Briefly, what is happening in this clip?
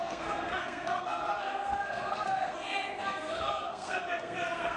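Several voices shouting from ringside and the stands throughout a full-contact kickboxing exchange, with short sharp thuds of gloved punches and kicks landing scattered through it.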